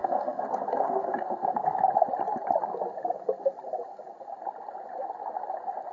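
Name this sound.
scuba bubbles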